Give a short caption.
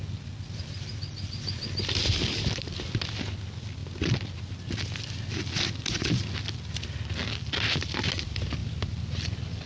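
Close rustling of leaves and grass, with sharp clicks and knocks, as a hand parts the plants and works in the soil right by the microphone. A faint, rapid, high chirping comes and goes a few times in the background.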